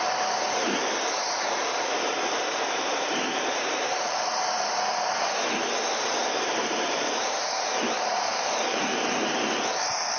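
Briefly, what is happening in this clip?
Steady rushing noise of a Canadair CT-114 Tutor jet's J85 turbojet and slipstream, heard inside the cockpit.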